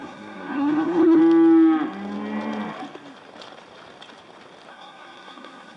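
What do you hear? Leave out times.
Herd of beef cattle bawling as they are driven along a road. Many long moos overlap one after another.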